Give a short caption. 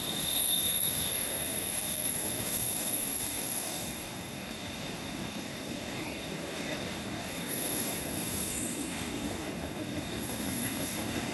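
Double-stack intermodal freight train's well cars rolling past on a curve: a steady rumble of wheels on rail.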